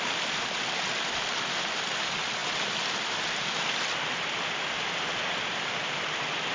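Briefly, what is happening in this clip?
Rushing water of a river and a small cascade tumbling over boulders.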